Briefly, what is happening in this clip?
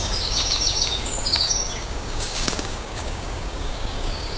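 Woodland ambience: small birds singing in short chirping phrases on and off, with intermittent crunching of footsteps in dry fallen leaves.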